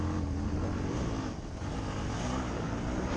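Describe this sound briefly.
Yamaha TT-R250 dirt bike's single-cylinder four-stroke engine under way, repeatedly revving up and dropping back through the corners, with wind rushing over the helmet-mounted microphone.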